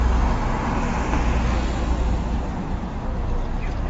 Soundscapes > Urban
Thunderstorm in Leicestershire, England.